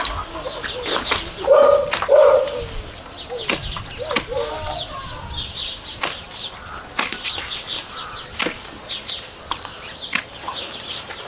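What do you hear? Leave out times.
Hand pruning shears snipping branches of a flat peach tree.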